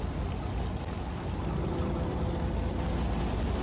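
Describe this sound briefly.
Fishing boat's engine running steadily, a low rumble under a hiss of sea and wind.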